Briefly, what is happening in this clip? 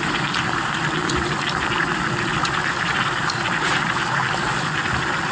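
Eating sounds: chewing, with scattered faint clicks, over a steady hiss.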